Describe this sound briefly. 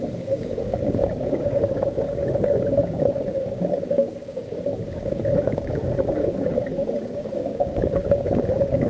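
Scuba divers' regulator breathing and exhaled bubbles, recorded underwater: a continuous muffled gurgling rumble that swells and dips.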